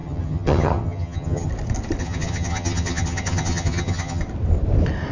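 Wire whisk beating egg yolks and sugar in a glass bowl, its wires clicking against the glass in a quick, even rhythm, with a short pause near the end.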